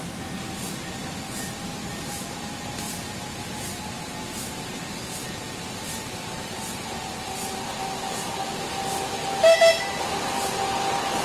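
Ride-on miniature locomotive running toward the listener, its steady motor drone growing louder over the last few seconds. There are two short horn toots about nine and a half seconds in, and a faint regular clicking through the first half.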